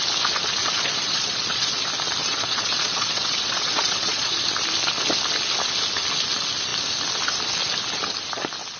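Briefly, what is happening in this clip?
Fish frying in hot oil in a wok.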